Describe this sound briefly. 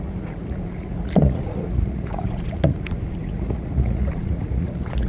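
Kayak paddle strokes dipping and splashing in calm water, with scattered sharp clicks and knocks.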